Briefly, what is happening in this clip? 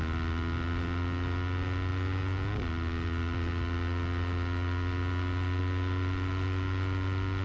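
Motorcycle engine under way, its pitch climbing slowly as it pulls.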